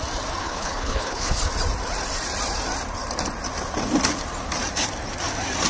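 Radio-controlled scale crawler driving on the trail: small electric motor and gears whining, with a few scraping clicks from about four seconds in.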